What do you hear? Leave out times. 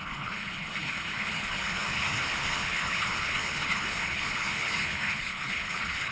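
Wind noise rushing over the microphone of a camera on a moving vehicle, with a faint engine underneath whose pitch rises and falls several times as the revs change.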